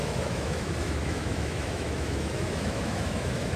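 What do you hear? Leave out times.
Steady rushing of the river's flowing water.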